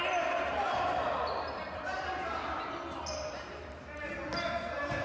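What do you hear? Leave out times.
Indoor basketball game.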